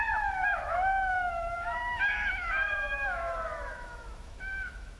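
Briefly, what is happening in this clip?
A chorus of golden jackals howling: many short wailing calls overlapping one another, most of them falling in pitch.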